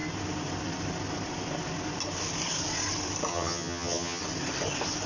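Chicken masala and green peas sizzling in a metal pot as they are stirred with a slotted spoon, the sizzle growing stronger about two seconds in. A sharp clink of the spoon against the pot comes just before.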